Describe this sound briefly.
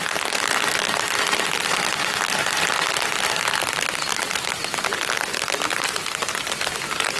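Rain falling on an umbrella held over the microphone: a steady hiss dense with small drop ticks.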